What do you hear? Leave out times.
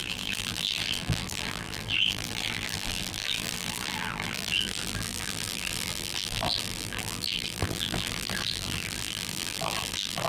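Chicken frying in a saj, a domed iron pan: a steady sizzle with crackles and pops, and a few sharp knocks of a utensil against the pan.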